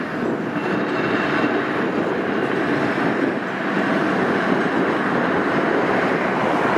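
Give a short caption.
Blackpool Balloon double-deck electric tram running on its rails, a steady rumble that grows gradually louder as it approaches and passes close by.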